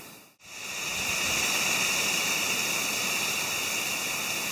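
Steady hiss of outdoor background noise, strongest in the high register. It drops out briefly about half a second in, then returns slightly louder and holds steady.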